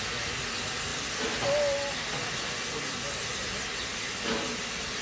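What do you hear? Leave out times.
Finnish Tk3-class steam locomotive no. 1136 standing with steam hissing steadily, a high, even hiss with no exhaust beats.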